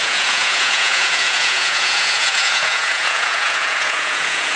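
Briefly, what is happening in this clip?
Plarail E6 Series Komachi toy shinkansen, its motor swapped for a Tamiya Ultra-Dash Motor, running laps on plastic track.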